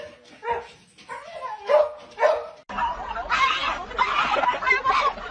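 Small dog barking repeatedly, about two barks a second. About two and a half seconds in it cuts off abruptly and gives way to a denser, noisier sound with voices.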